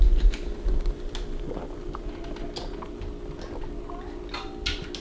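A man sipping and swallowing beer from a glass held close to the microphone: small scattered clicks and wet mouth sounds, with a few soft thumps near the start and a steady low hum underneath.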